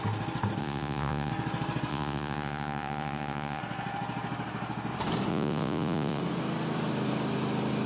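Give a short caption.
Woodland Mills HM130 Max band sawmill's gasoline engine running.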